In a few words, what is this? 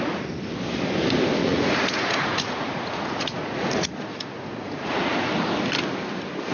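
waves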